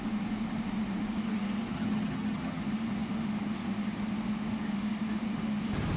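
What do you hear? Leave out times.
Steady aircraft cabin hum inside a Boeing 777-300ER lining up on the runway, with a strong low drone.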